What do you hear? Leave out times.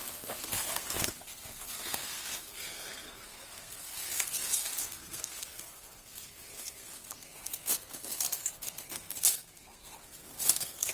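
Plastic sheeting and bubble wrap rustling as they are pulled back.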